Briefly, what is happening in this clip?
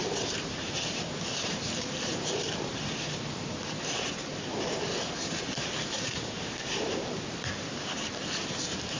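Crochet hook and acrylic yarn rustling as single crochet stitches are worked, short irregular scratchy strokes of yarn pulled through loops.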